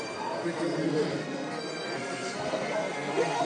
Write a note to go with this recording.
Bagpipe on International Whisky Fair Leiden 2009, Zoom H2 recorder